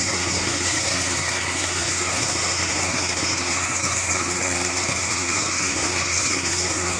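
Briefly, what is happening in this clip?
Diesel engine of a Dresser TD-15C crawler dozer idling steadily.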